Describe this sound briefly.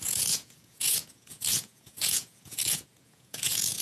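A pencil turning in a manual pencil sharpener.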